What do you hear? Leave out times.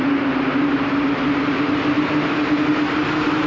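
Honda S660's small turbocharged three-cylinder engine running at a steady pitch with tyre and road noise, the car driving toward the camera through a concrete road tunnel, so the sound carries with a reverberant rumble.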